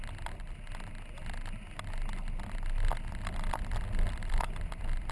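A car driving slowly on a rough dirt road: a steady low rumble of tyres and body over the ground, with a few sharp clicks or knocks, most of them in the second half, like gravel striking or something rattling.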